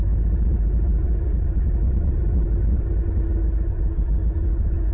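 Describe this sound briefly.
Wind buffeting an outdoor nest-camera microphone.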